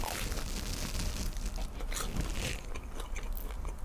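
Bite into a chicken samosa: a sharp crunch of the fried pastry shell at the start, then irregular crunching as it is chewed.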